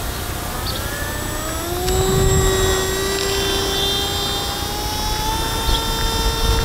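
Distant electric RC plane, an Eachine Micro Skyhunter with a 2204 2300KV brushless motor and propeller, whining faintly overhead. Its pitch rises about a second in and then holds steady.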